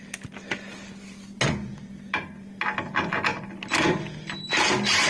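Cordless impact driver run in reverse to loosen a bolt, in short hammering bursts with light metal clicks and knocks between; the longest and loudest burst comes near the end.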